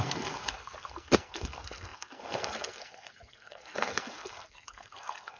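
Water splashing and trickling, with small clicks throughout and one sharp click about a second in.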